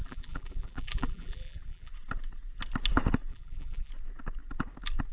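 Dry twigs and brush crackling and snapping in irregular sharp clicks as a small kindling fire catches and is fed by hand, with a few louder snaps in the middle. A steady low rumble runs underneath.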